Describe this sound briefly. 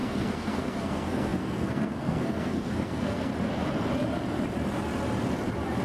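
A pack of small arena race cars running laps at race pace, their engines making a loud, continuous drone that swells and fades as cars pass.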